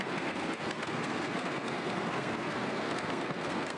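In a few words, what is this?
thundersticks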